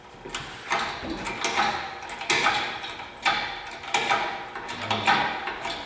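Hydraulic engine hoist being pumped to raise an engine and transmission, with sharp mechanical clicks and clanks about once a second from the pump handle, boom and chain.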